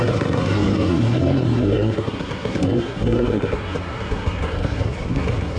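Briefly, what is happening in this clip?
Enduro dirt-bike engine revving up and down in repeated short bursts under load, as a rider works the bike over a rough obstacle.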